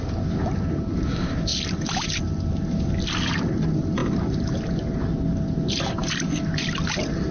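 Water splashing and trickling at the side of a boat as a hooked squid is lifted into a landing net, the squid squirting jets of water; several short splashes over a steady low rumble and a faint hum.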